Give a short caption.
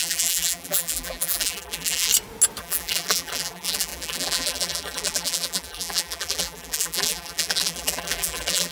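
Small hand screwdriver unscrewing screws from the hard plastic body of a vintage Kenner M.A.S.K. Jackhammer toy car. There are irregular clicks and rattles as the screws turn and the plastic vehicle is handled and turned over.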